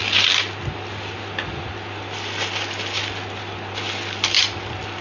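Taro being cut into cubes on a boti, a Bengali floor-mounted curved blade. There are two brief crisp slicing sounds, about half a second in and near the end, and a few soft knocks, over a steady low hum.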